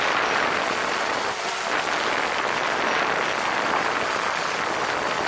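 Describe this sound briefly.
Quadcopter drone's propellers and motors running steadily, a loud even rushing whir heard from close beneath the rotors.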